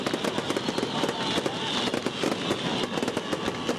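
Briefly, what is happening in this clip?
A barrage of fireworks.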